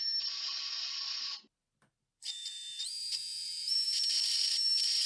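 Micro quadcopter brushless motor spinning with no propeller: a high whine that steps up in pitch in stages. It cuts out for under a second about one and a half seconds in, then returns and climbs higher again. The motor's bearing is shot.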